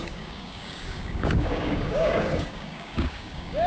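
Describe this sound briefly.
Mountain bike ridden over dirt jumps, heard from a helmet camera: tyres rolling on packed dirt and wind on the microphone rise and fall with speed, with several sharp thumps from landings and rough ground.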